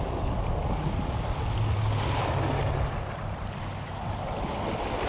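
Small waves washing and breaking against the rocks of a riprap shoreline, swelling a couple of times, with wind buffeting the microphone.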